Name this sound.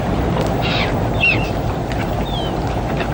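gull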